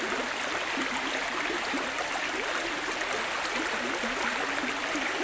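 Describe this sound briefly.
Shallow, rocky forest creek running over stones: a steady babbling rush of water.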